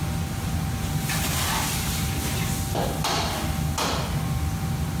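Steady low noise of a commercial wok range and extractor hood, with a brief hiss about a second in, then three sharp metal clanks around three and four seconds in from a ladle striking the wok.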